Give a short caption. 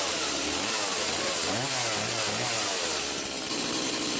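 Stihl MS 180 chainsaw's small two-stroke engine running just after starting.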